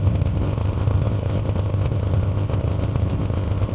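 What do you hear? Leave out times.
1963 Ford Falcon drag car's engine running loud just after start-up, idling with several short throttle blips that rise and fall.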